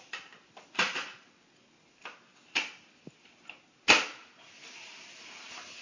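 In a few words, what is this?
toy blocks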